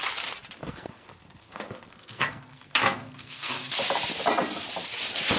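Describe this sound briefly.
Aluminium foil crinkling and crumpling as a rack of spare ribs is wrapped in it by hand.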